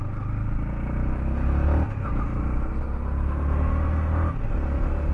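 Yamaha MT-15 V2's 155 cc single-cylinder engine pulling as the bike accelerates, with two brief dips, about one and a half seconds in and again about four seconds in, as it shifts up a gear.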